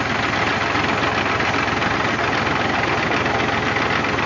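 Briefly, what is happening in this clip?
Farm tractor's diesel engine running steadily at idle, driving the sprayer pump for the paint mix in the tank.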